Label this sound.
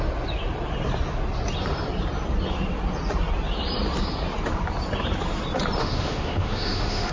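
bird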